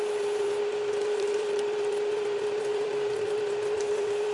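Steady single-pitched electrical hum from an induction cooktop heating a pan of sauce, over a faint hiss.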